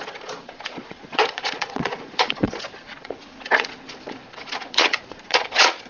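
Handling noise: irregular sharp clicks and knocks, roughly one a second, as plastic toy blasters are carried and handled. The loudest is a single sharp click near the end.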